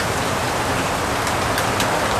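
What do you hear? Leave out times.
Light rain falling steadily: an even hiss with a few sharp drop ticks scattered through it.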